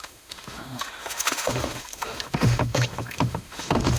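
Irregular knocks and thumps against the hull of a small paddled boat, with some clatter, while a small trout is landed on a fishing rod. They start about a second in and grow busier, with the sharpest knock near the end.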